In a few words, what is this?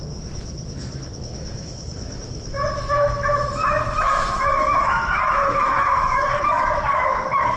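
hound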